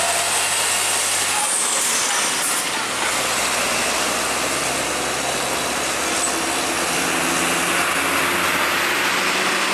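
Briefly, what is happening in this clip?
Heavy diesel trucks passing on a highway.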